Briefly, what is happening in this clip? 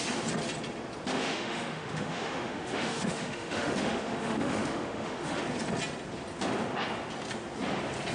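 Factory noise from stainless steel kitchen sink production.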